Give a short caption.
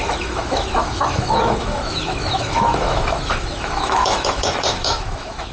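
Birds chirping and clucking repeatedly over a low background.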